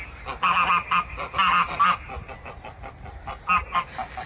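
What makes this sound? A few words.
goose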